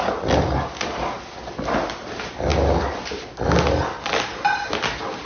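Two Great Danes growling in play as they tug at a blanket, in short low bursts about once a second, with a few sharp clicks between them.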